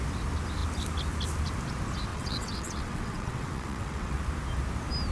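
Steady low rumble of a Boeing 787-9 jet slowing on its landing rollout, heard from far off. Birds chirp over it several times in the first half, and one gives a falling whistle near the end.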